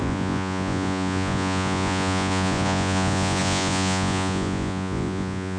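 Shoreline wind and water ambience, a steady hiss that swells to its loudest about three to four seconds in. A faint low hum fades out in the first second and a half.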